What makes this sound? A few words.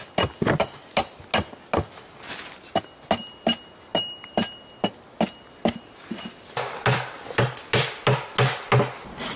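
handsaw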